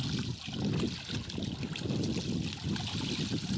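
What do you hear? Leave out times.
Groupers thrashing and splashing in a crowded harvest net in shallow water, with scattered sharp splashes as fish are scooped into a plastic crate, over a steady low rumble.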